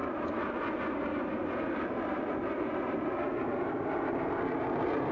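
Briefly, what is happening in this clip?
Jet noise from a McDonnell Douglas F-15E Strike Eagle's twin engines as it makes a slow pass with gear and speedbrake out.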